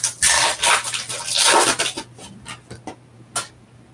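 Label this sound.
foil wrapper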